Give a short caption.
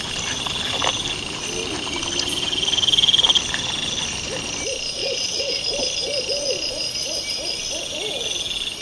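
Night insects chirping in repeated, evenly spaced trains.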